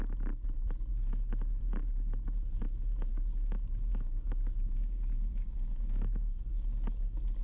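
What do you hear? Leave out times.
Bicycle rolling over cobblestones, heard through a bike-mounted camera: a steady low rumble with irregular rattles and knocks as the wheels and frame jolt over the stones.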